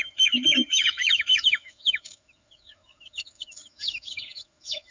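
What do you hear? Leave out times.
Grey francolins (teetar) chirping.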